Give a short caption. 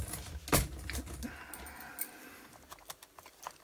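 Irregular small clicks and rattles of hands handling wiring, connectors and a circuit board inside a plastic robot-arm shell.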